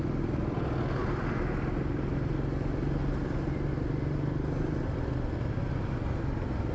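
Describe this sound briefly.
Honda Airblade scooter's single-cylinder engine running at slow city-traffic speed under a steady low rumble of wind and road noise, with other motorcycles and vehicles passing close by.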